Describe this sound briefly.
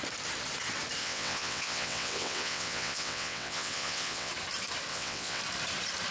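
Quarter-size hailstones falling hard and steadily, a dense rattle of sharp clicks and patters.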